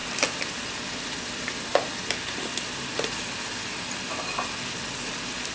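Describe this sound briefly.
Sliced beef and onions sizzling in a small skillet with soy sauce.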